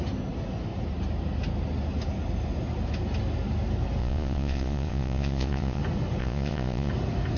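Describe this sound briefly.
Steady low engine and road rumble of a semi-truck heard from inside the cab, with scattered sharp ticks over it.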